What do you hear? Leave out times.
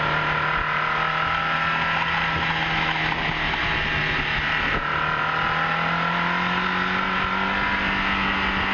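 A Mini's Rover K-series VVC four-cylinder engine running on track under heavy wind and road noise.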